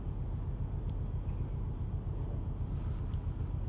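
Steady low rumble of wind buffeting the camera microphone, with a few faint clicks, one about a second in.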